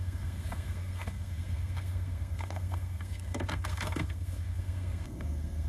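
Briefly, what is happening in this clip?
Steady low hum of air-conditioning outdoor units running.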